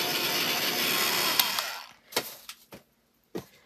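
Craft heat tool blowing steadily as it dries freshly stamped black ink on card, switched off about halfway through. A few light knocks follow.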